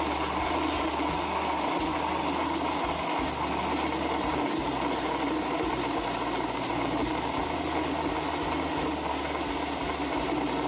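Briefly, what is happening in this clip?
Electric countertop blender running steadily at high speed, blending ice into a frozen drink.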